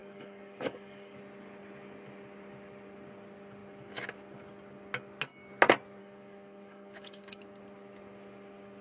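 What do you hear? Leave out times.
Hand tools clicking and clinking against a BSA B31 motorcycle cylinder head as its rocker gear is taken apart. The clicks come at irregular moments.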